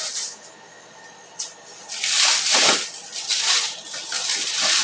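Plastic bags of frozen sacolé ice pops rustling and crinkling as they are handled and loaded into the vending cart's box. Starts after a short lull and is loudest about two to three seconds in.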